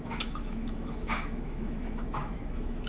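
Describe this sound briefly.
Close-up chewing of a crunchy mini sweet pepper stuffed with rice and sauce.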